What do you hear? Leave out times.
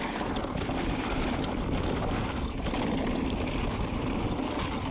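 Mountain bike riding fast over a dry dirt trail: tyres rumbling on the packed earth and stones, with wind rushing over the action camera's microphone.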